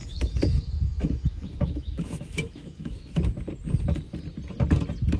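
A quick, irregular run of clicks and knocks over a low rumble, with a few thin, high whistling tones drawn out above them.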